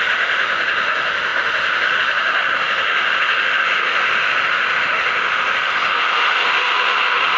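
HO-scale model diesel switcher locomotive running along the track: a thin, steady running sound with no low end, getting a little louder near the end.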